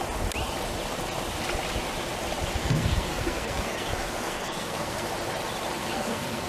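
Steady rush of flowing water, with a brief low bump about two and a half seconds in.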